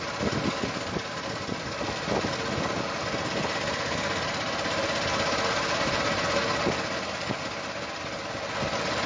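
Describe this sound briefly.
Katinting boat's small single-cylinder engine running steadily under way, loud, with wind and water noise over it.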